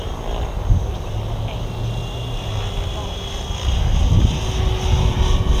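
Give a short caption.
Align T-Rex 760X electric RC helicopter in flight at a distance, a faint steady rotor and motor hum at low head speed, under heavy wind rumble on the microphone.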